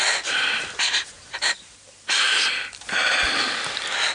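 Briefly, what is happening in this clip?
An old man's heavy, ragged breathing in distress.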